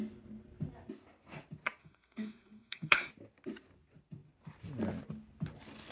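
Irregular light clicks and taps of hard plastic toy-kitchen pieces being handled and pressed into place, with one sharper knock a little past the middle.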